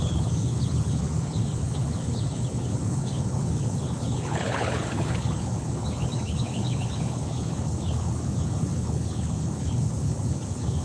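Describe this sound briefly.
Outdoor pond-side ambience.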